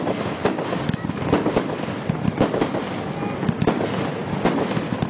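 Aerial fireworks going off in quick succession: a rapid run of sharp bangs, several a second, over a steady crackle.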